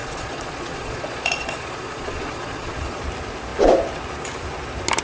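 A few sharp clicks: a faint tick about one and a half seconds in, one loud click a little before four seconds, and a quick double click near the end.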